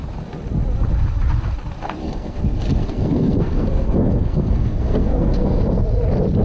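Wind rumbling on the microphone while a Super 73 electric bike is ridden at an obstacle, with a few short knocks and rattles from the bike.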